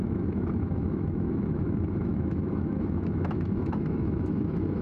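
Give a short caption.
Jet airliner's engines and airframe during taxi, heard inside the cabin as a steady low rumble, with a few faint clicks.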